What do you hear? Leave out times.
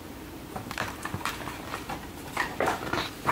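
Pages of a picture book being turned and handled.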